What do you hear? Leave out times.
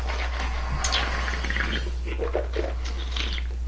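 A man tasting white wine from a glass.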